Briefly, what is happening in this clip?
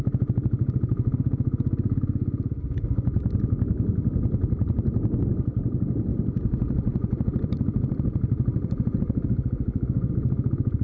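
Royal Enfield Classic 350's single-cylinder engine running steadily as the motorcycle rides over a dirt track.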